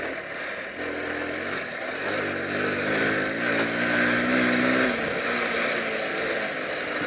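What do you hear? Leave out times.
Honda C90's small single-cylinder four-stroke engine running as the bike is ridden over a rough dirt trail, its revs rising and falling several times as the throttle is opened and closed.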